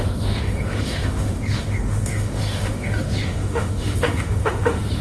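Foraging chickens of red junglefowl type clucking and giving short calls. A quicker run of clucks comes near the end.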